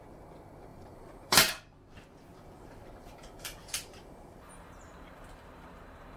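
SMK PR900W pre-charged pneumatic air rifle firing a single shot: one sharp crack about a second in. About two seconds later come two light clicks as the bolt is worked to load the next pellet into the single-shot tray.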